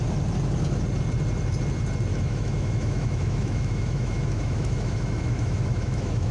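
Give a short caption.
MAZ-203 city bus driving, heard from inside the passenger cabin: steady engine and road rumble with a thin high whine throughout.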